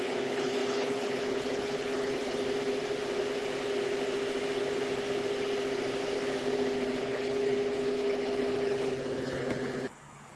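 Electric countertop blender running steadily at speed, blending a thick avocado drink. Its motor hum cuts off abruptly about nine and a half seconds in.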